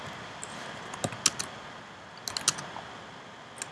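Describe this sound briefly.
Typing on a computer keyboard: scattered single keystrokes with pauses between them.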